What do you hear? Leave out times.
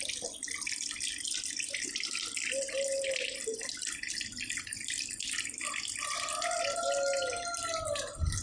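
Water trickling and splashing as it falls from one half-cut PVC pipe trough to the next in a small homemade waterfall, kept circulating by a 30-watt dishwasher drain pump.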